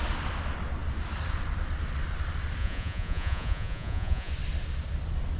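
Small waves washing onto a shingle beach in repeated swells, over a steady low rumble of wind on the microphone.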